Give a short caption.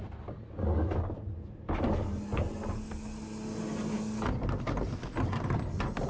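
A garbage truck running.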